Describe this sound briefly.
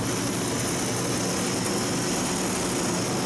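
Powder coating booth's exhaust fan running with a steady drone, under the hiss of air from an electrostatic powder coating gun spraying powder.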